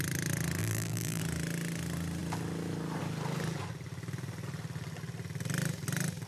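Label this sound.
quad bike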